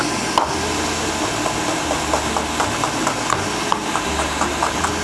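Pieces of lamb leg searing in hot olive oil in a pot: a steady sizzle with irregular pops and crackles.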